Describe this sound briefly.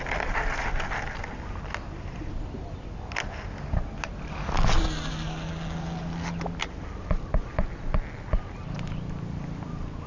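Shimano SLX baitcasting reel and rod being handled while a lure is fished back: scattered sharp clicks and taps from the reel.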